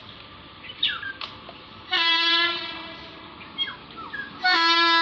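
Horn of an approaching Indian Railways electric locomotive, two blasts: a short one about one and a half seconds in, then a longer one near the end. Birds chirp briefly in the gaps.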